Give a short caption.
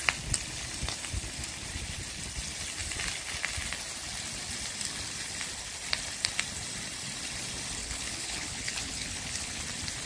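Grilled octopus and vegetables sizzling on a hot barbecue hotplate: a steady high hiss with scattered sharp pops and crackles.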